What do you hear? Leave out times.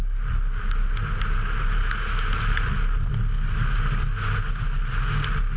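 Subaru Impreza turbo's flat-four engine pulling hard at rally pace, mixed with heavy road and wind noise.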